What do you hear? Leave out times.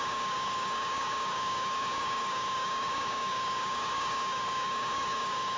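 A man's scream, time-stretched into one unbroken, unchanging high-pitched 'aaaa' tone with a hissy edge and no breath or break.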